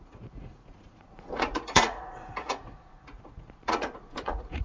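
Metal mower-deck hanger parts on a garden tractor clanking and rattling as they are handled and fitted. A sharp metallic clank about two seconds in rings briefly, and another run of clicks and knocks follows near the four-second mark.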